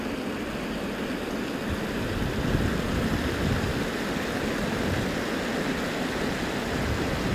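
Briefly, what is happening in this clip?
Water spilling in a steady rush over the long edge of a fountain's reflecting pool into the channel below.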